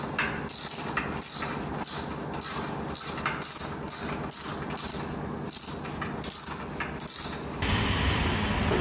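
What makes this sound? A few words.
ratchet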